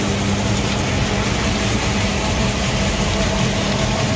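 Concrete mixer lorry running steadily while it discharges concrete down its chute: a constant engine-and-machinery drone with a steady low hum that holds an even pitch.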